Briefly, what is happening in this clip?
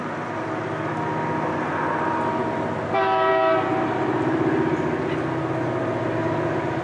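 Diesel freight locomotives working up the grade, their engines giving a steady drone.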